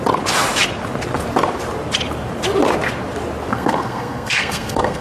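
Tennis rally on a hard court: rackets striking the ball and the ball bouncing, a sharp pock about once a second.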